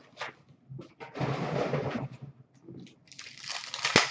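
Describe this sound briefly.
Hockey card pack wrappers being torn open and crinkled by hand, with cards and cardboard handled: irregular bursts of crinkling and rustling, with a faint steady low hum underneath.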